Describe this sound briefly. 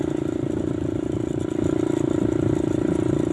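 Motorcycle engine running steadily on the move.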